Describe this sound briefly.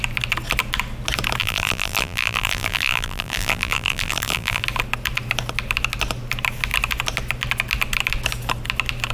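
Continuous fast typing on an Akko 5075S gasket-mounted plastic keyboard with Dangkeebs Strawberry Milk linear switches and 21KB Cadet keycaps. The case is dampened with three layers of medical wrap, which in the owner's view takes away the hollow sound without muting it.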